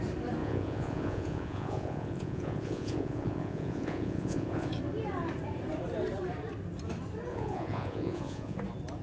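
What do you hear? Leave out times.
Indistinct voices talking throughout, with a few light clicks of a metal spoon against a ceramic soup bowl.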